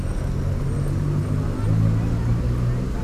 R. Canuto Abreu - Vila Reg. Feijó, São Paulo - SP, 03336-060, Brasil - Domingo no Ceret